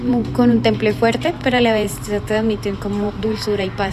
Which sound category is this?
Speech > Conversation / Crowd